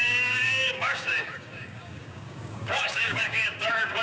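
Speech: a man talking, with a steady low hum underneath.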